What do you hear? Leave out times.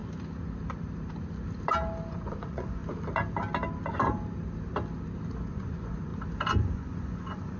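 Sharp metallic clinks and clanks, some with a short ring, as a four-piston brake caliper and its hardware are handled and fitted onto the mounting bracket.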